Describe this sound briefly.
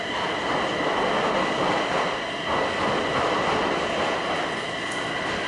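Metro train running through a tunnel, heard from inside the passenger car: a continuous rumble with a steady high-pitched whine.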